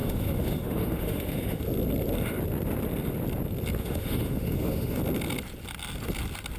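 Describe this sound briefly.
Wind buffeting the microphone.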